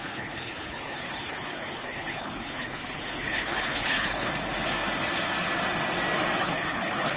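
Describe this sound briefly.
Airbus A320 jet engines on landing.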